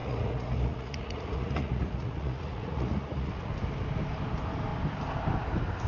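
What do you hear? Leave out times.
Steady wind buffeting the microphone and road rumble from a road bicycle riding along at speed in a group of cyclists.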